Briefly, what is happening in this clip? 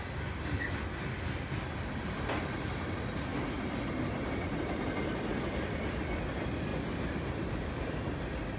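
Freight train's boxcars and tank cars rolling past: a steady rumble of steel wheels on the rails.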